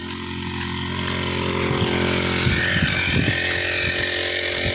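Small engine-driven power sprayer pump running steadily while pesticide is sprayed from a long hose, with a hissing edge that grows louder over the first few seconds.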